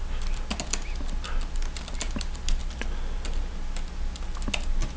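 Typing on a computer keyboard: irregular key clicks with short pauses, over a steady low hum.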